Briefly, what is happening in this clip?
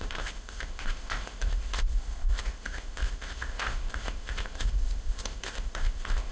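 A tarot deck being shuffled by hand close to the microphone.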